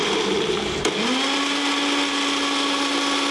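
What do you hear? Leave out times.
Personal bullet-style blender's motor running, grinding coriander, mint, green chillies, garlic and roasted chana dal into a chutney paste.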